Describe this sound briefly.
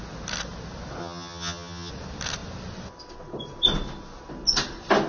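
Steady background noise with a few light ticks.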